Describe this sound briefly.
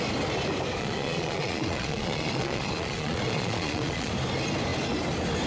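Container wagons of a long freight train rolling past at speed: a steady, loud rush of steel wheels on rail.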